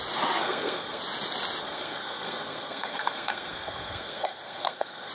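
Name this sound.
rifle magazine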